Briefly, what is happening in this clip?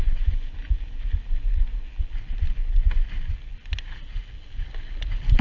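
Mountain bike rolling over a dirt and gravel surface, heard through a bike-mounted action camera: a steady low rumble of tyres and wind on the microphone, with scattered clicks and rattles.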